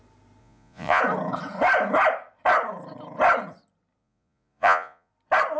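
Dog barking at a mouse hidden among rocks. About seven loud barks, starting about half a second in, come in two bunches with a short pause between them.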